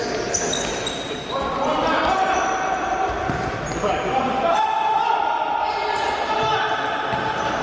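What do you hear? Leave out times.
Futsal ball being kicked and bouncing on a wooden sports-hall floor, many short knocks echoing in a large hall, with players' shouts and calls over the play.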